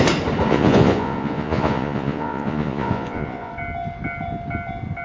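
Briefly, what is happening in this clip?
JR E231-series commuter train running through the station, wheels clattering over the rail joints.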